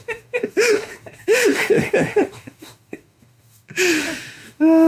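Laughter in quick voiced bursts for the first two and a half seconds, then a pause. A breathy exhale comes about four seconds in, and a short voiced sound near the end.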